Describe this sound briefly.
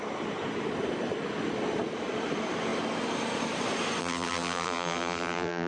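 Canadian Pacific container freight train running through the rail yard, a steady even noise with no distinct clicks or horn.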